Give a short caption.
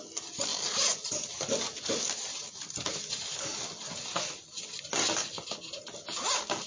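Rustling and scuffing of a nylon motorcycle tank bag and its webbing straps being handled and tucked.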